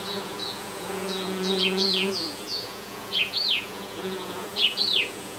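Meadow sounds: an insect buzzing with a steady low hum for about a second and a half, under short, repeated chirping calls of a small bird.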